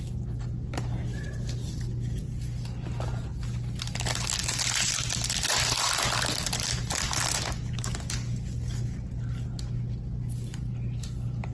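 Foil wrapper of a 2020 Topps Chrome Garbage Pail Kids card pack being torn open, crinkling and tearing for about three seconds starting about three and a half seconds in. Before and after, only light clicks of cards being handled over a steady low hum.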